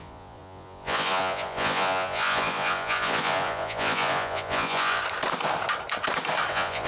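A compensated 9mm Glock 19 (Roland Special with KKM compensator) firing a quick string of about a dozen shots of 115-grain ammunition, starting about a second in, each answered by the clang and ring of steel plates being hit and knocked down.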